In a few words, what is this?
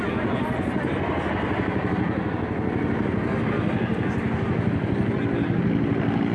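engine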